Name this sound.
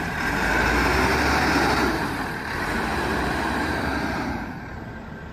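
backhoe engine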